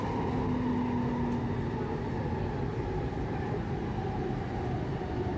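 Taipei Metro C301 steel-wheel train running, heard from inside the car: a steady rumble of wheels on rails, with a faint high tone that falls slightly in pitch.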